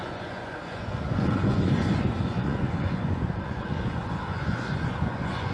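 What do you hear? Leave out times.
Bell 429 helicopter running on the ground with its rotors turning: a steady high turbine whine over the rapid beat of the rotor blades.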